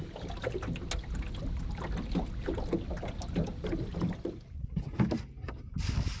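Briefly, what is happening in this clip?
Water slapping and gurgling against the hull of an aluminum jon boat under way, with frequent small knocks.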